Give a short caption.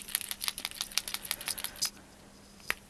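Derwent paint pen being shaken.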